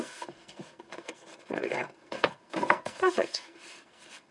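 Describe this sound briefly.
Paper and cardstock being handled on a craft table: short rustles and taps, with a few soft murmurs.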